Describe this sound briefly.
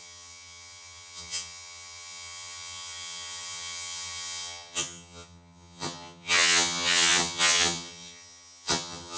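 Milwaukee cordless impact wrench hammering in several short bursts, about eight, as it runs down the top mount nut on a coil-spring strut that is held compressed in a spring compressor. There are a few light tool clicks between the bursts.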